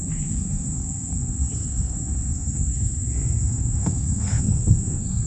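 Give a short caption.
Kayak paddle blades dipping and splashing in slow river water, with drips off the blades.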